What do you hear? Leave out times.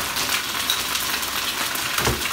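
Potstickers frying in oil in a pan: a steady sizzling hiss with a few light clicks.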